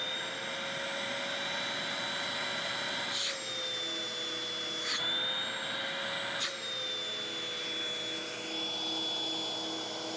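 Hoover WindTunnel Tempo upright vacuum's motor running with a high whine during a suction test through a PVC gauge rig. The pitch shifts down, up and down again as the rig's opening is unsealed and sealed by hand, with a soft thump at each change, about 3.3, 5 and 6.3 seconds in.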